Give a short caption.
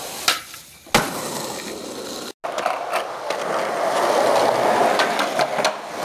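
Skateboard wheels rolling on pavement with a steady gritty whirr, broken now and then by sharp clacks of the board popping and landing.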